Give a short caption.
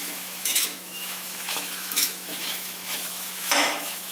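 Steel ladle scraping and knocking against a metal kadai in irregular strokes as thick pearl millet halwa is stirred and mashed, with ghee sizzling underneath.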